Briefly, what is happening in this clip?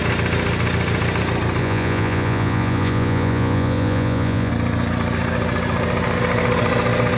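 VW Gol's carburetted 1.6 CHT four-cylinder engine idling steadily with a light, even tapping knock ('tec, tec, tec') that sounds like valve tick. Adjusting the valves has not cured it; the owner traces it to play in the clutch shaft and its support, which he thinks has a seized bushing.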